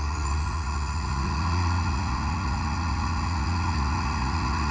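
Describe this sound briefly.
MAN D2876 LF05 12.8-litre inline-six turbodiesel running under load on an engine dynamometer.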